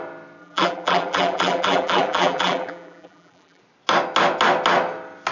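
A hammer tapping a metal punch in quick ringing strikes, about four a second, driving a bushing out of a Singer 201-2 potted sewing-machine motor. There are two runs of strikes with a short pause between them.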